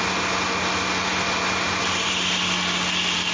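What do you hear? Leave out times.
Large circular sawmill running steadily with a constant machine hum.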